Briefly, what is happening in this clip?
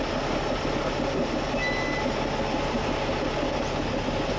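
A heavy diesel engine running steadily with a constant low hum.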